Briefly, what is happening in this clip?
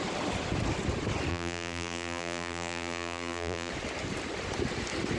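Heavy rain pouring on a wet street: a steady rushing hiss.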